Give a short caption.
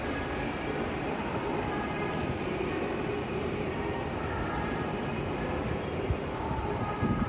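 Steady hum of an underground metro station hall, with a faint murmur of distant voices and a few scattered knocks.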